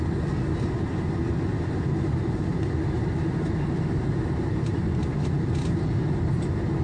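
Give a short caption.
Steady cabin noise of a Boeing 747-400 airliner descending to land: a constant low rumble of engines and airflow heard from inside the cabin.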